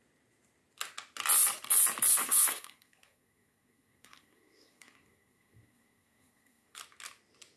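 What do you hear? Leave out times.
Hand trigger spray bottle misting water.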